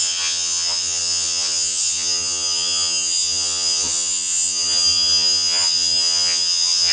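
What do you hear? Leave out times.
A steady, high-pitched chorus of night insects, several unbroken trilling bands held at the same pitch, with soft, irregular footfalls and rustles on the ground below it.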